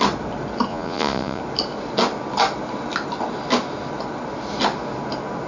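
Close-miked eating: sharp wet mouth smacks and clicks while chewing food, coming unevenly about once or twice a second over a steady background hiss.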